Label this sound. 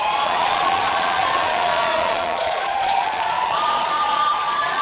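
crowd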